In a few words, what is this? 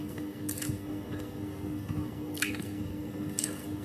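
chewing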